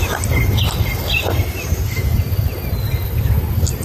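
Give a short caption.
Outdoor ambience: scattered short high chirps and calls over a steady low rumble.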